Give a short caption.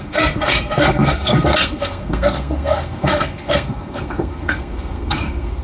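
Metal parts of a microscope stand clinking and ringing as the arm and stopper collar are worked on its steel pole.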